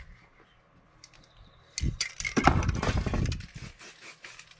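Clicks and rubbing from a stencil and a spray can being handled against a painted board, quiet at first, then a burst of clicks lasting over a second about two seconds in.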